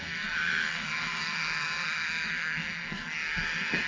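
Cheap electric dog-grooming clipper buzzing steadily as it is run over a shaved scalp. The buzz grows louder and softer a couple of times as the blade is moved against the head.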